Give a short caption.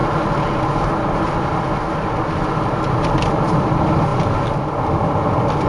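Road noise inside a moving car's cabin: engine running and tyres on asphalt, a steady drone.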